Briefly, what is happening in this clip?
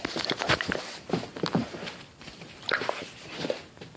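Two Vizslas, an adult and a puppy, play-wrestling on carpet: scuffling paws, mouthing and rustling.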